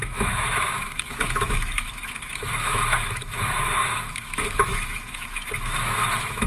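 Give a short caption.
Single scull being rowed at a steady low rate of 17–18 strokes a minute: water rushing past the hull.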